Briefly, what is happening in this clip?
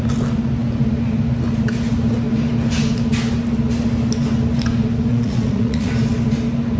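Crisp waffle being chewed.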